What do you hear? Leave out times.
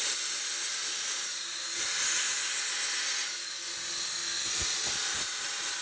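A steady hiss, mostly high-pitched, wavering a little in loudness.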